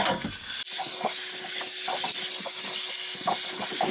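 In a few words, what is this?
scraping, vacuum cleaner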